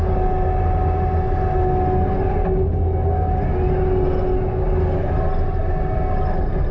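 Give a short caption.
Kubota SVL95-2s compact track loader's four-cylinder turbo-diesel running steadily under load, heard from the cab, with a steady whining tone over the engine drone as the machine grades dirt.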